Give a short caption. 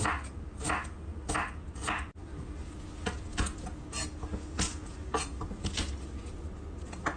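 Chef's knife chopping squid, garlic and shallots on a wooden cutting board.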